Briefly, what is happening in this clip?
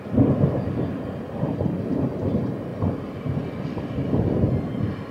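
Rolling thunder from a thunderstorm.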